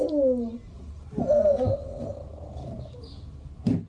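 An 11-month-old baby vocalizing: a high-pitched call falling in pitch at the start, then a held high note about one and a half seconds in. A single sharp knock comes just before the end.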